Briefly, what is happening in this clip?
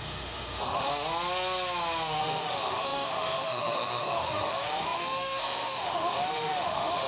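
Chainsaw cutting wood, its engine pitch repeatedly sagging and recovering as the chain bites.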